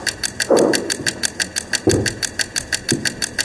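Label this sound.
egg timer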